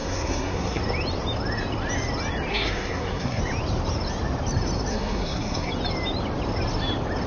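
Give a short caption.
Outdoor ambience.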